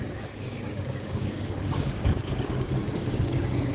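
Steady low rumble and rushing air noise from riding a flying-scooters-type swing ride.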